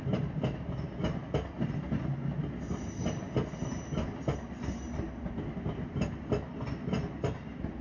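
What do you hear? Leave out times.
Trains running past on the tracks below, the limited express Midori among them: a steady rumble of wheels on rail with rapid clickety-clack over the joints and points.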